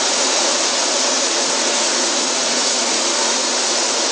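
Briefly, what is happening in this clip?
Compressed air hissing steadily through a gravity-feed paint spray gun as it lays down paint, over a steady low hum.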